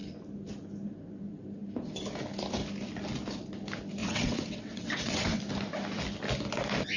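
Shredded cabbage being pushed down by hand into a plastic pickling jar: crinkly rustling of the leaves against each other and the plastic. It is faint at first and gets louder and busier in the second half.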